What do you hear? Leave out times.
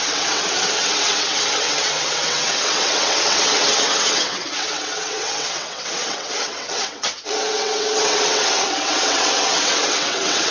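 Motorised Lego-brick model train running on plastic track: the steady whirr of its small electric motors with the wheels rattling over the track.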